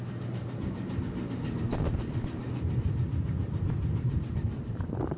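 Ship's engine running with a steady low drone under a rushing noise, with a sharp knock about one and a half seconds in and a short clatter near the end.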